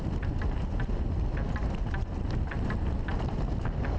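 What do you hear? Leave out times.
Wind buffeting a helmet-mounted camera microphone with a heavy low rumble, as a downhill mountain bike rolls fast over a gravel trail, with scattered small clicks and rattles from the tyres on loose stones and the bike.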